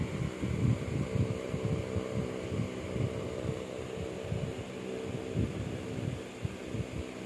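Siamese cat purring steadily while having its chin scratched: a low, even rumble that rises and falls with its breathing, the purr of a contented cat.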